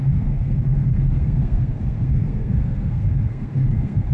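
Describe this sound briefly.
Steady low rumble of an airliner's engines and airflow heard inside the cabin during the descent to landing, with the wing flaps extended.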